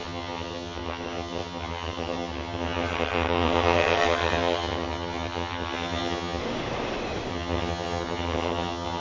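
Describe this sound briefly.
BNSF intermodal freight train's container and trailer cars rolling past, wheels clattering over the rail joints.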